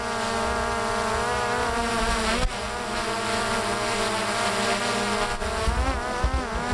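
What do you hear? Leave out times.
DJI Mavic Air 2 drone hovering close by, its propellers whining loudly on several steady, slightly wavering pitches.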